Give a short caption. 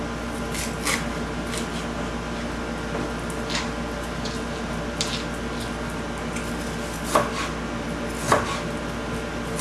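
Chef's knife chopping a green bell pepper on a white plastic cutting board.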